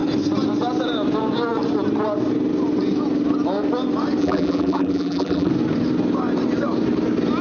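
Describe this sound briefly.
Nissan RB26DETT twin-turbo straight-six in a drag-race VW Scirocco.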